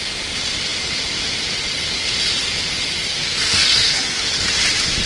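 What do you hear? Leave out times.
K'NEX model roller coaster running: a steady rushing hiss.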